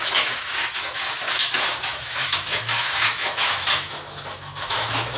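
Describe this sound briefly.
Scissors cutting through a sheet of coloured paper: faint irregular snipping and paper rustling.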